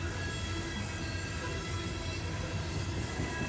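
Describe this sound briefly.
Norfolk Southern coal train's hopper cars rolling past close by: a steady rumble and clatter of steel wheels on rail, with high thin squealing tones from the wheels that come and go.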